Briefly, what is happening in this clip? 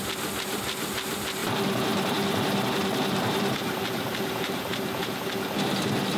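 Four-colour sheet-fed offset litho printing press running: a fast, even mechanical clatter over a steady hum.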